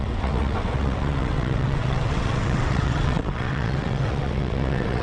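Motorbike traffic on a city street: a steady rumble of scooter engines and road noise.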